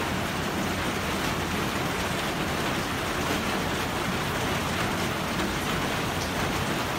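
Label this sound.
rain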